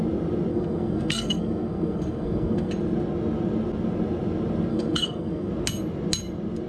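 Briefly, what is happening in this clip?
Hand hammer striking iron held in tongs on an anvil: irregular blows, often two or three close together, each with a short metallic ring. A steady low rumble runs underneath.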